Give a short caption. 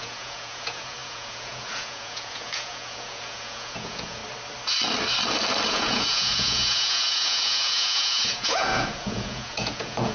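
Pneumatic air tool running in bursts as it spins out the bolts of a 6R80 transmission oil pump during disassembly.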